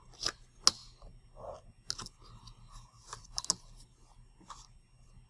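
Ruler and pencil being handled on a sheet of drafting paper: scattered light clicks and taps with soft rustling of the paper, the sharpest click about half a second in.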